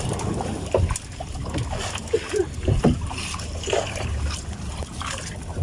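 Wet gill net being hauled by hand over the side of a small outrigger boat: water splashing and dripping off the mesh, with irregular knocks against the hull.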